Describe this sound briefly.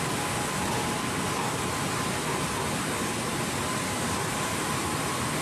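Steady running noise inside a moving MRT Pink Line monorail car, with a faint electric whine that rises slowly in pitch as the train gathers speed.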